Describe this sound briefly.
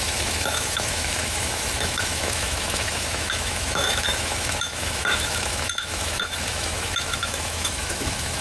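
Vegetables and egg sizzling steadily in a frying pan as cooked white rice is added.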